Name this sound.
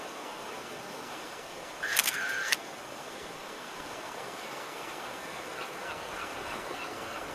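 camera shutter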